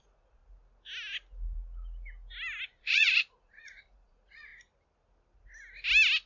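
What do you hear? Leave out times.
A small flock of white-fronted bee-eaters calling: short, very nasal calls that sound almost like a squeaky toy, repeated irregularly throughout, often in quick runs of two to four.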